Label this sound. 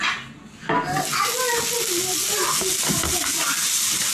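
frying food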